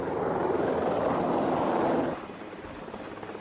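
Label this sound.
helicopter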